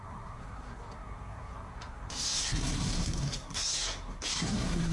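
Scraping and creaking of a wall-mounted security camera and its bracket being twisted by hand to adjust its aim. The sound comes in three rough bursts, starting a couple of seconds in.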